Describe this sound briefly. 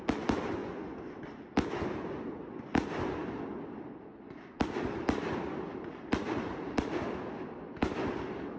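Aerial fireworks display: a quick run of sharp bangs as shots launch and burst, over a steady crackling hiss.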